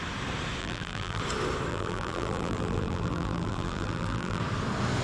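Motorcycle riding along a road, its engine running steadily under wind and road noise.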